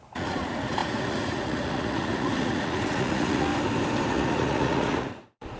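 Steady engine rumble and rushing noise of a passenger motor ship, with faint voices mixed in; it cuts off suddenly near the end.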